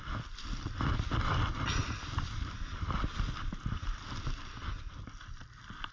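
Wind buffeting the microphone, with the crunch of snowshoe steps in deep snow. Gets quieter near the end.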